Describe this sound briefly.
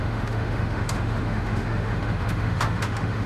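Gait belt buckle and strap clicking as the belt is unfastened and pulled off.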